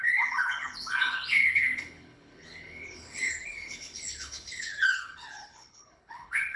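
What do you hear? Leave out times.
White-rumped shamas singing.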